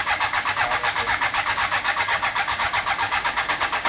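Electric starter cranking the 1000cc trophy kart's engine at a steady pace of about six beats a second, without it catching. The fuel-injection computer is disconnected, so the engine is being turned over only to test the ignition. The cranking stops just before the end.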